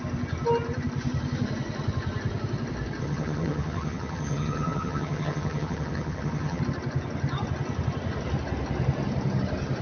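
Small single-cylinder engine of a Phatmoto motorized bicycle idling steadily while the bike stands still, a rapid, even low putter.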